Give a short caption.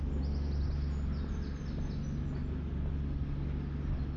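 Steady low rumble of distant city traffic.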